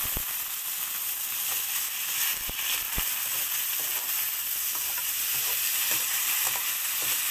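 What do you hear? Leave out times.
Shrimp frying in hot oil in a steel wok.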